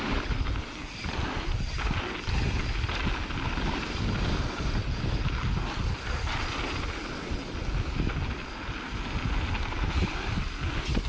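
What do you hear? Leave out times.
Mountain bike riding fast down a dirt trail, heard from a GoPro on the rider: wind buffeting the microphone and knobby tyres rumbling and jolting over the dirt.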